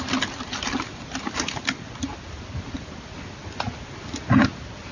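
Kittens rummaging in a bin lined with a plastic bag and full of crinkly wrappers and packaging: faint, irregular rustling and crinkling of plastic, in scattered bursts with the loudest near the end.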